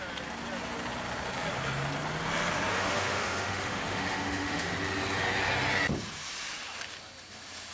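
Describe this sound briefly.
Street traffic with motor vehicle engines running close by; a motorbike passes near.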